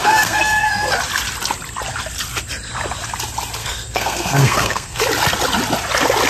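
A rooster crows once, about a second long, just after the start. Bare feet splash and slosh through shallow, muddy floodwater, louder in the second half.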